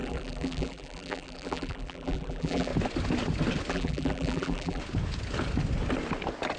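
Mountain bike riding down a trail: irregular clicks, knocks and rattles from the bike over the ground on a low rumble, busier and louder from about two and a half seconds in.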